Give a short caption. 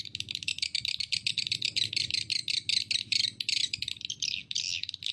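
Swiftlet call recording (a walet lure sound of young swiftlets) played through horn tweeters: a fast, unbroken, very shrill twittering of 'cicit-cicit' chirps, like swiftlets chasing each other.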